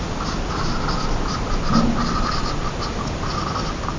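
Dry-erase marker writing on a small whiteboard: a faint run of short scratchy strokes as a word is written out, stopping shortly before the end.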